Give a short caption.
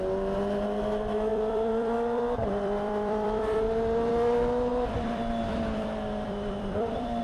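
Kawasaki Ninja ZX-25R's 250 cc inline-four engine, heard from the saddle while riding, through an aftermarket exhaust.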